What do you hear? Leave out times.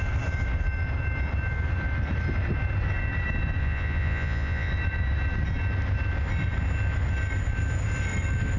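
Amtrak Hiawatha passenger train approaching: a loud steady low rumble with several steady high tones over it.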